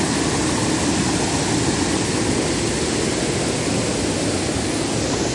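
River rapids of muddy water running high after heavy rain, rushing over rocks: a steady, loud rush of water.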